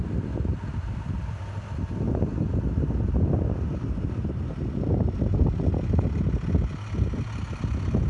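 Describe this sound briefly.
Wind buffeting the microphone over cars and a Jeep wading through street-deep floodwater, with water washing and splashing.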